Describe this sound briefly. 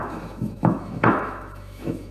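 Steel rifle trigger parts and a screwdriver knocking against a plastic gunsmithing bench block as they are positioned: several irregular clunks.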